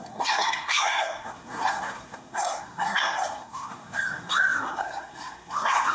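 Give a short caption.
A litter of young puppies whining and yelping.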